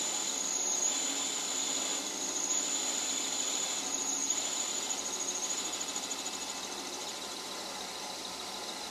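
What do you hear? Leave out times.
Metal lathe running while the cutting tool, fed by hand with the compound slide, turns a taper on a round bar.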